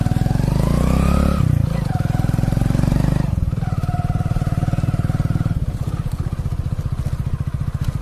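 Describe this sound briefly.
Motorcycle engine running while riding along a dirt road, heard from on the bike: a steady drone with a fast, even beat.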